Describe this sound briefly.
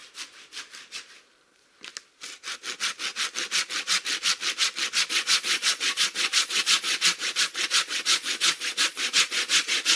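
Hand saw cutting through a fallen dry log with steady back-and-forth rasping strokes. It comes in several bouts.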